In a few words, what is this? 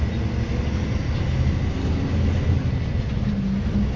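truck engine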